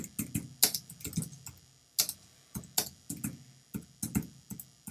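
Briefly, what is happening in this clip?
Typing on a computer keyboard: bursts of key clicks with short pauses between them, and a few lone sharper clicks.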